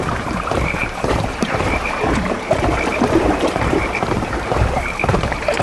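Frogs croaking faintly at night by still water, one short call about every second.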